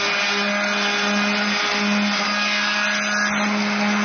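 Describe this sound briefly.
Electric orbital sheet sander running with a steady hum as its pad sands a wooden door.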